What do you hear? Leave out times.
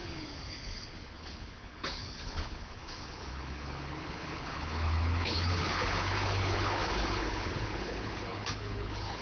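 Esslingen GT4 articulated tram running on metre-gauge track, heard from inside the passenger compartment.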